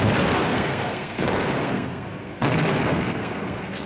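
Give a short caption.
Artillery shell explosions.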